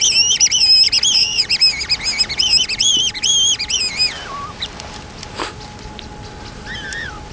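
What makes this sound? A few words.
predator call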